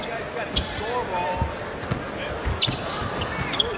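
Live basketball arena ambience: a steady crowd murmur with a few ball bounces on the hardwood court and a brief distant shout about a second in.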